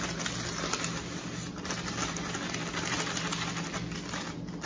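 Plastic bag of dry spice cake mix crinkling softly in the hand as the mix is shaken out into a glass mixing bowl.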